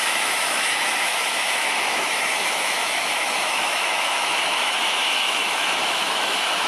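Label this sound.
jet engine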